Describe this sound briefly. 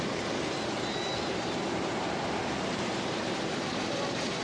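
Steady, even rushing noise of open-air seaside ambience out on an ocean fishing pier, with no distinct events.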